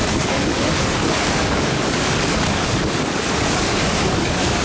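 Wind buffeting the microphone and water rushing past a moving boat on a lake, as one steady, unbroken noise.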